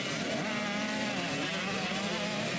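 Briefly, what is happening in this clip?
Several small youth motocross bikes riding past, their engines revving with many pitches rising and falling and overlapping one another.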